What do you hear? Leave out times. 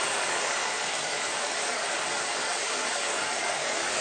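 Hand-held hair dryer running steadily, blowing air over freshly worked craft paint and glue to dry it.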